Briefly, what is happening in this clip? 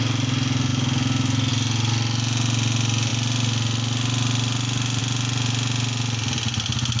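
Honda CG125's single-cylinder four-stroke pushrod engine running at a raised idle with a constant tappet tick-tick. The tick persists even after the head, cylinder and piston rings were redone and the tappets adjusted, and the engine stalls if let down to a slow idle.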